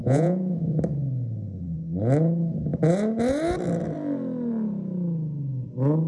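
Infiniti G35's 3.5-litre V6 free-revving at a standstill through its exhaust: four quick throttle blips that rise sharply and fall back toward idle. The third is held longest and sinks slowly before the last.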